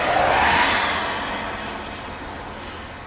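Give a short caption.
A car driving past on a wet road.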